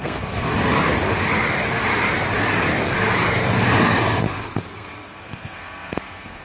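DB class 442 Talent 2 electric multiple unit passing at speed at close range: a loud rush of wheels on rails and displaced air that builds for about a second and cuts off sharply about four and a half seconds in as the last car goes by, leaving a fainter hiss as the train pulls away.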